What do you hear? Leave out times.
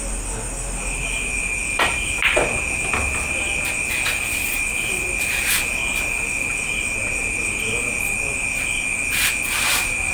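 Crickets chirping in a steady high trill with brief breaks. Over it come the sharp clicks of pool balls.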